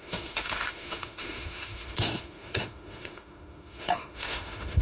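A metal hand digging tool chopping into dry, stony soil: a few sharp strikes about a second apart with scraping and crumbling dirt between them, digging out a metal detector target.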